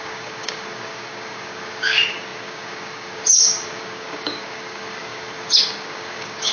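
Baby American robin giving four short, high chirps, the loudest about three and a half seconds in: begging calls as it is fed from a dropper. A faint steady hum runs underneath.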